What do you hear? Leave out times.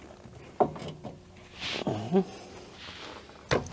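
Metal parts of a new front wheel bearing hub clinking and knocking as it is worked over the drive shaft and onto the steering knuckle.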